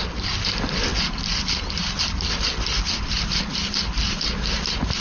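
Fly line rubbing through the fingers and rod rings during a slow hand-twist retrieve: an even run of short, rasping strokes, about four a second.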